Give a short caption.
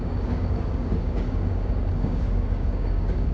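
NJ Transit passenger train cars rolling slowly past the platform with a steady low rumble, and a few brief high-pitched wheel squeals.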